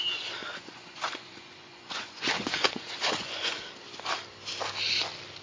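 Footsteps on fallen leaves lightly covered in snow, about eight steps at an unhurried walking pace.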